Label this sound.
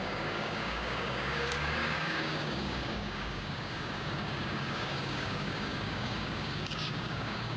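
traffic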